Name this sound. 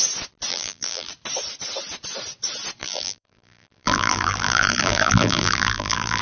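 spray gun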